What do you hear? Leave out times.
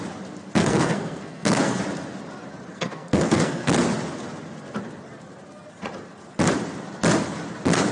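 Aerial firework shells bursting overhead one after another.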